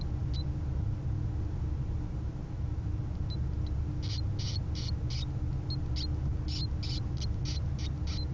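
Newborn Djungarian hamster pups squeaking in the nest, calling for their mother. There are a few faint squeaks at first, then from about halfway through a quick run of short, high-pitched squeaks, two or three a second. A steady low hum runs underneath.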